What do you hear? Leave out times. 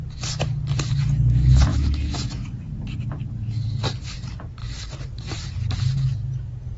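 Stiff cardboard board-game cards being leafed through by hand: soft slides and flicks as cards are pushed off one another, one after another, over a low rumble.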